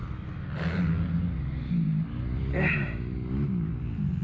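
Motocross bike engine ticking over at idle, blipped twice: short rises and falls in revs about a second in and again about three seconds in.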